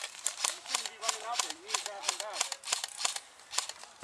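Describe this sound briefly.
Airsoft electric guns firing in rapid bursts of sharp clicking shots.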